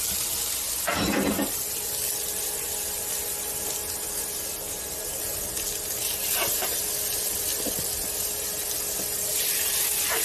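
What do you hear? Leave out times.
Vegetables stir-frying in a nonstick pan.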